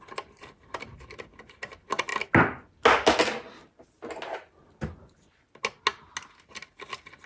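Small screwdriver clicking and scraping on the wire terminal screws of a 3D printer's mainboard as they are loosened: scattered light clicks, with two louder knocks about half a second apart around two and a half seconds in.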